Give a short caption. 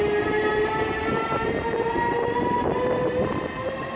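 DB Class 146 electric locomotive accelerating, its drive whine rising slowly and steadily in pitch, with scattered clicks and knocks from the wheels on the track.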